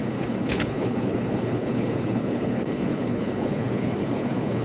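Engine-room machinery running with a steady low drone, with a couple of short metallic clicks in the first second.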